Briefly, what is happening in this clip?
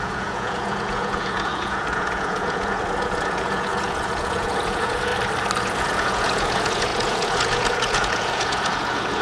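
Large-scale garden model train running steadily along its track, heard from a car riding on the train: continuous rolling noise of the wheels on the rails with a running hum.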